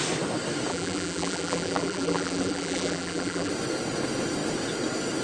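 Steady, even hiss.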